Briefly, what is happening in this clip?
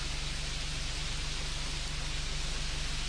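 Steady hiss of background noise.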